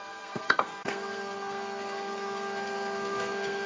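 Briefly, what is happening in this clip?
Green combination woodworking machine (jointer, thickness planer and table saw in one) running with a steady motor hum and whine, with a board being planed across its jointer cutterhead.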